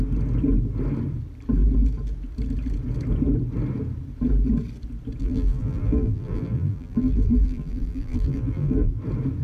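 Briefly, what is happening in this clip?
A sculling shell under way, heard from its deck.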